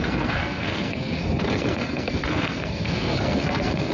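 Mountain bike rolling down a rough dirt trail: a steady rolling rush with many small rattles and knocks, and wind on the microphone.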